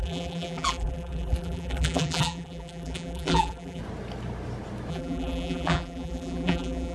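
Squeaker inside a plush stuffed chicken dog toy squeaking in short, sharp bursts as a pit bull chews and tugs at it, about five times, the loudest a little after five and a half seconds in.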